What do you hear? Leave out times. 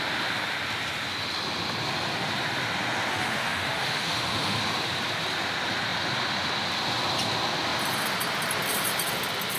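Sea waves breaking and washing on the shore.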